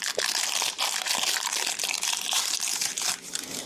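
Foil wrapper of a Panini Legacy Football card pack being torn open and crinkled by hand, a dense crackling that stops shortly before the end.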